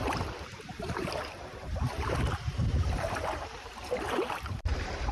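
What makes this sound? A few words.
wading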